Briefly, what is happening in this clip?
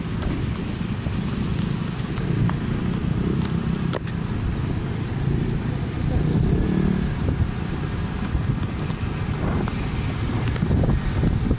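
Motorcycle engine running at riding speed, its pitch rising and falling with the throttle, mixed with road noise.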